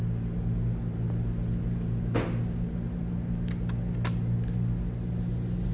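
Steady low hum with several sharp clicks and a crackle of a phone and its clear plastic protective film being handled. The loudest crackle comes about two seconds in, with lighter clicks a second or two later.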